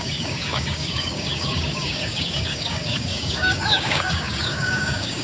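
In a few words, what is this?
rooster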